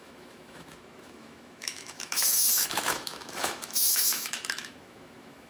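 Two short hissing blasts of Loctite spray adhesive from an aerosol can, about half a second each and a second and a half apart, with crackling rustles of dry moss being handled around them.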